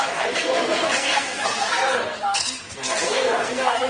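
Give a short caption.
Young people chattering in a large tent, with clinks of dishes and cutlery as they serve themselves at a buffet table.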